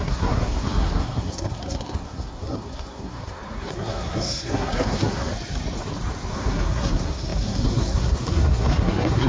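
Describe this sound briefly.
Wind buffeting the microphone, a low rumble that swells and fades, with scattered small clicks and knocks of something being handled.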